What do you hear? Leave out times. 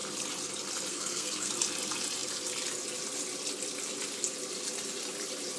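Samsung 7.5 kg top-load washing machine on its wash cycle.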